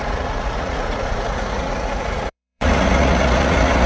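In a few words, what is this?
diesel engine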